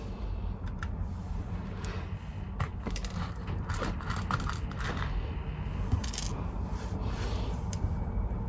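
Small plastic fuse beads being handled and set on a plastic pegboard by hand: scattered faint clicks and ticks with light rustling.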